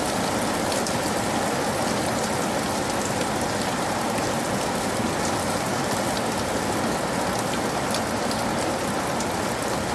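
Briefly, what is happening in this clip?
Heavy rain pouring steadily onto wet ground, an even splashing hiss with a few sharper drop impacts here and there.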